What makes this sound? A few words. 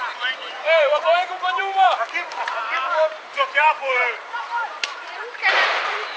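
voices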